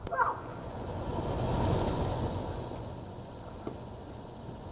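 Gust of wind rushing across the microphone and through the trees. It swells up, peaks about two seconds in, then fades away.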